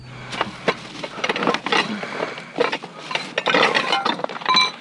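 Picture frames and other salvaged household items knocking and clattering together as they are rummaged through, in irregular clusters, with one ringing clink near the end.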